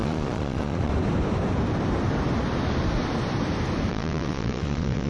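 Big ocean surf breaking in a steady wash, with wind buffeting the microphone.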